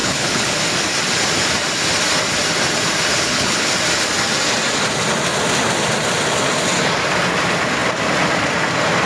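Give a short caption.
Tractor-powered corn sheller running at a steady pace: a loud, even rushing noise of the threshing machine at work, unchanging throughout.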